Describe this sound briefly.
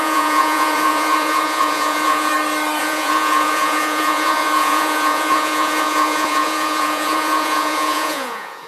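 Heat gun running with a steady motor whine and rushing air, blowing on EVA foam.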